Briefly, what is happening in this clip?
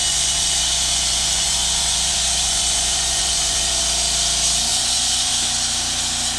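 Portable band sawmill's engine running steadily.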